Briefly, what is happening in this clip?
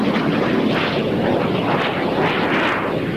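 Jet noise from a Canadair CF-116 Freedom Fighter's twin turbojets in flight: a loud, steady rushing roar.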